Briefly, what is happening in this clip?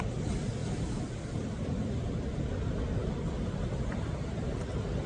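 Steady low rumble of ocean surf breaking on a rocky shore.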